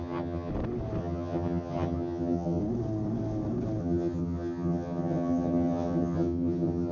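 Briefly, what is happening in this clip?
Polaris personal watercraft engine running at high, steady throttle, its pitch wavering slightly up and down, over a rush of wind and water.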